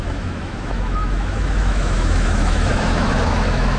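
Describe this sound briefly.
Road traffic: a vehicle passes close by over a steady low rumble.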